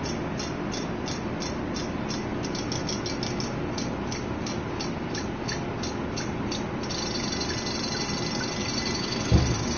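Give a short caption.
Battery-powered robotic toy clownfish swimming in a glass bowl of water.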